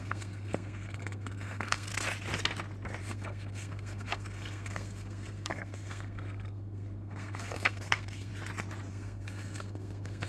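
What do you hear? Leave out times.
Paper pages of an instruction booklet rustling as they are handled and turned, with many irregular sharp page flicks, over a steady low hum.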